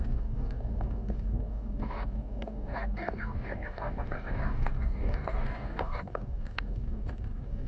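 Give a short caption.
Car driving over a rough unpaved road, heard from inside the cabin: a steady low rumble with frequent sharp clicks and knocks from the bumpy surface.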